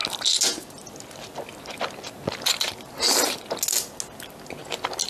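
A person slurping wide, flat biangbiang noodles in noisy bursts, one right at the start and one about three seconds in, with wet chewing and mouth clicks in between.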